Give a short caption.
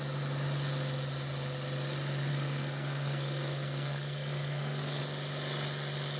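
International Harvester 1066 Turbo's six-cylinder turbo-diesel engine running flat out under the load of a pulling sled.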